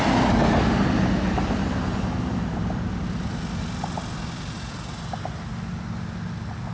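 Motor vehicle engine running with a steady low hum, under a louder rush of noise that is strongest at the start and fades over the first few seconds.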